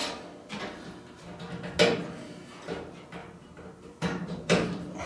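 A handful of short clicks and light knocks as wire spade connectors are pushed onto the terminals of a clothes dryer's thermostat, with hands bumping the sheet-metal cabinet.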